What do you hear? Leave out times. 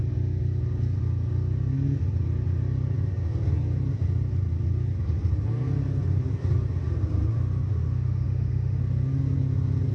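Snowmobile engines running steadily at travelling speed, the engine note rising and falling now and then with the throttle.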